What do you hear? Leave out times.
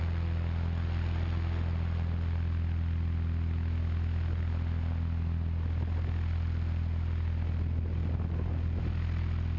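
Tarot 500 electric RC helicopter heard from its onboard camera: a steady, loud drone of the main rotor and motor.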